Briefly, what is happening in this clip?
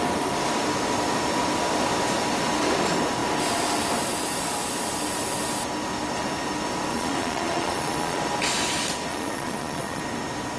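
HP Scitex TJ8300 industrial inkjet press running: steady machine noise with a constant high whine.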